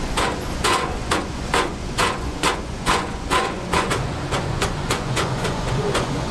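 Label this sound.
tapping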